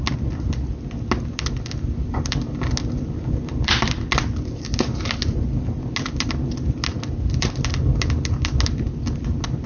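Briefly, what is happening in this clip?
Wood fire crackling: irregular sharp pops and snaps from burning logs and green conifer boughs, with a few louder pops now and then.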